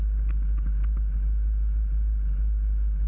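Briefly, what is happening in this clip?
Sport motorcycle engine idling steadily, heard through a camera mounted on the bike, with other motorcycles idling around it.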